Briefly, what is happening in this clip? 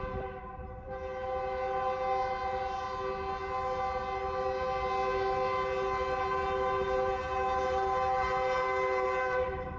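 Diesel locomotive's multi-chime air horn sounding a series of long blasts as a passenger train approaches.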